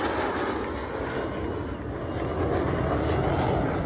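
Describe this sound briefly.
Jet engine noise from a Blue Angels F/A-18 Super Hornet flying past.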